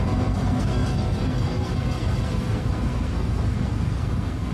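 Reading Blue Mountain & Northern 425 steam-hauled train pulling away past a grade crossing, a low rumble slowly fading as it recedes.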